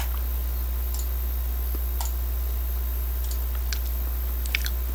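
Steady low electrical hum with a few faint, scattered clicks, about half a dozen spread through the stretch.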